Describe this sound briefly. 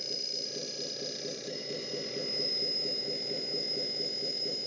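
Electric hydraulic pump of a 1/14 LESU 8x8 RC hook-lift truck running steadily under load with a high whine and a fast, even pulsing, driving the hook arm as it pulls the container onto the chassis.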